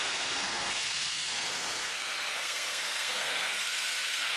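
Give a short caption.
Steam locomotive letting off steam.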